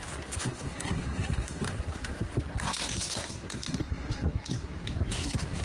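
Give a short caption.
Unpacking sounds: metal hooks and caster parts of a laundry organizer clinking and knocking together, with cardboard and plastic wrapping handled. Scattered sharp clicks run over a low steady rumble.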